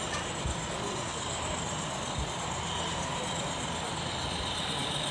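HO-scale model diesel locomotives running, giving a steady low diesel-engine hum. A high whine grows louder from about halfway through as the locomotives come closer, over the constant background noise of a large exhibition hall.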